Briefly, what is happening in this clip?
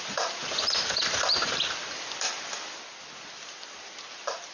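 Hatching chicks peeping now and then, a few short high calls, over many sharp, irregular ticks of beaks pecking through eggshells.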